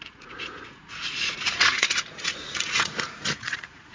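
Small firework packages being handled: irregular quick rustles, light clicks and taps of packaging being picked up and moved about.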